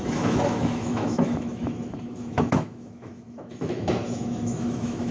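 Large kitchen knife chopping on a plastic cutting board: a few scattered knocks, with a sharp double knock about two and a half seconds in, over a steady low hum.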